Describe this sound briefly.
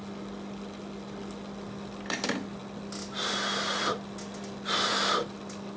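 A steady low electrical hum at one even pitch runs under soldering work at a phone battery connector.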